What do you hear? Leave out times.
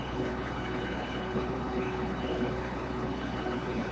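Kubota MX5400 tractor's four-cylinder diesel engine running steadily under load as the tractor drives forward pushing a pile of dirt with its front loader bucket.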